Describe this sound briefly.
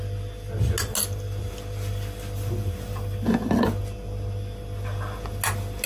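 Metal spoon clinking and scraping against a cut-glass serving dish as saffron rice is spooned onto white rice: a few sharp separate clinks.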